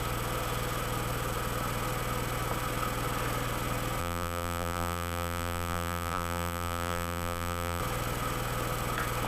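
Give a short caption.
A steady machine-like hum with fixed tones and no variation, with a few faint isolated clicks.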